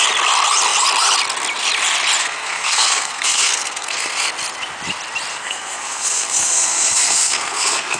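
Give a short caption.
Losi Mini 8ight electric 1/14-scale RC buggy, running on a 2S LiPo, driving around a dirt track.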